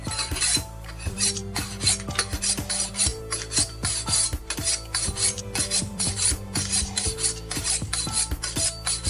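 Kitchen knife blade stroked rapidly along a steel honing rod, edge honing: a rasping scrape of steel on steel, several strokes a second.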